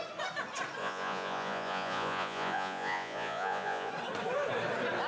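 Studio audience laughing, many voices overlapping.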